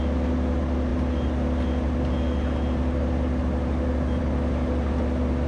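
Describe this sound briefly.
Compact crawler excavator's diesel engine running steadily under working load while the hydraulic boom and bucket dig into sand; the drone shifts slightly in pitch now and then, with a few light knocks.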